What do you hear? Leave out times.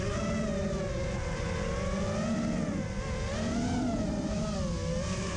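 FPV racing quadcopter's motors whining in flight, heard from the camera on board.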